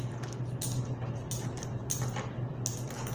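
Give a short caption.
Coins clicking and clinking irregularly on a tabletop as they are sorted and stacked by hand, over a steady low hum.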